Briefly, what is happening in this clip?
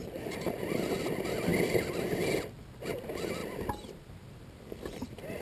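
Electric motor and geared drivetrain of an RC rock crawler whining as it claws up rock, the pitch wavering with the load.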